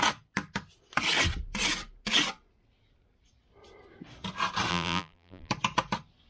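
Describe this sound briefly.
Steel trowel scraping and rubbing fresh mortar along the joints of firebrick masonry in repeated rasping strokes.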